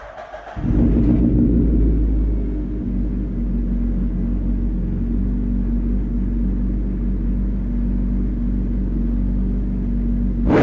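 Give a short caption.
2013 Suzuki Hayabusa's 1340 cc inline-four with an aftermarket exhaust being started.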